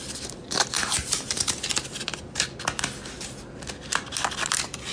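A card-and-clear-plastic blister pack holding a fountain pen ink converter being worked open by hand: irregular crinkling and sharp clicks of card and plastic, the loudest about a second in.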